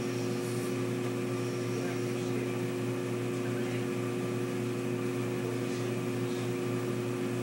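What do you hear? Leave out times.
A steady low hum made of several fixed tones.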